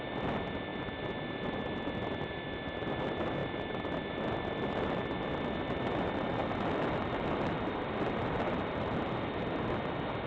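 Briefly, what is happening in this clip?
Electric motor of a foam HobbyKing Fox RC glider whining steadily with a high, even pitch, heard from a camera on the model, with heavy wind noise on the microphone.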